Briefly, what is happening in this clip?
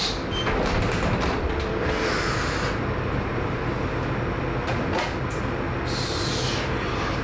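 A refrigerator door being opened and cans and bottles inside being handled: scattered clicks and knocks, with two short spells of higher rustling.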